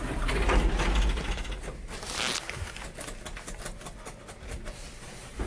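Lift car doors sliding open with a low rumble, then a short burst of hiss about two seconds in and a few light clicks.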